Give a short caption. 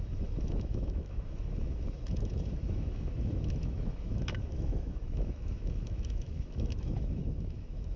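Wind buffeting the action camera's microphone over the rumble of a Yeti SB6 mountain bike's knobby tyres rolling fast on a dry dirt trail, with scattered sharp clicks and rattles from the bike over bumps.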